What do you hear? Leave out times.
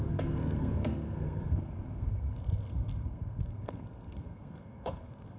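Food preparation with kitchen utensils: irregular sharp knocks and clinks, over a low rumble that comes and goes.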